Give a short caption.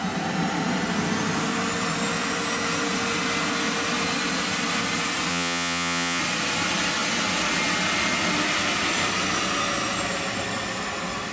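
Pilatus PC-24's twin Williams FJ44-4A turbofans running as the jet taxis: a high whine over a steady rush.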